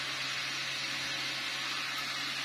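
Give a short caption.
Vertical band saw cutting lengthwise through a log as it is pushed along the table: a steady low motor hum under the continuous noise of the blade in the wood.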